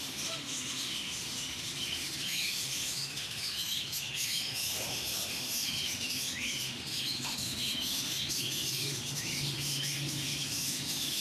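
Many caged pet birds chirping and twittering at once, a dense, unbroken chorus of small high calls.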